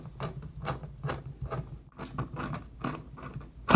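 Phillips screwdriver turning a screw into a steel light-fixture mounting plate: quick, evenly spaced clicks, about four to five a second, with one sharp louder click near the end.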